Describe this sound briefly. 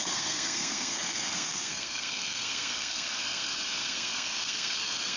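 Bacon rashers sizzling in olive oil in a non-stick aluminium frying pan on a gas camping stove.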